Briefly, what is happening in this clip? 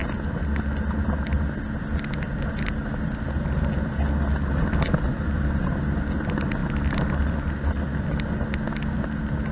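Side-by-side UTV engine running as it drives a gravel road, with frequent ticks and rattles throughout.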